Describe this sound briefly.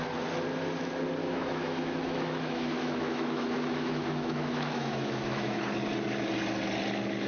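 Motorboat engine running over the wash of waves.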